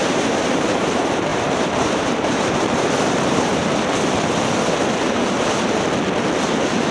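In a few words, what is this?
skiing on snow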